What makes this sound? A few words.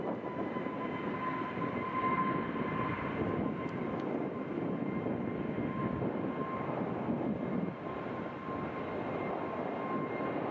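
jet engine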